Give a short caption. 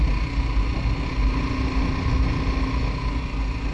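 BMW G 310 GS's single-cylinder engine running while riding.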